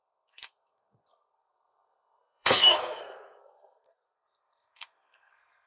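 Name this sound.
revolver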